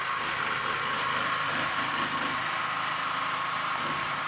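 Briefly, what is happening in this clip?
MultiPro GGA-3900 petrol generator's 7 HP single-cylinder engine running steadily.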